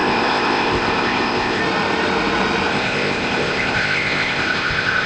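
Bodum Bistro electric burr grinder running, its high-speed motor giving a steady whine as the stainless steel conical burrs grind a few coffee beans on a medium setting.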